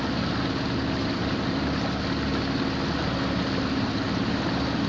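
Motorboat's outboard engine running steadily: a constant low hum under an even rushing noise.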